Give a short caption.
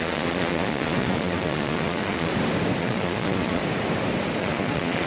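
Ocean surf breaking and washing up a sandy beach, a steady rush of waves, with wind on the microphone.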